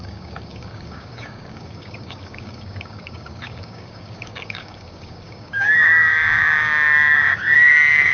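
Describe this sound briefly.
Male toads' breeding trills.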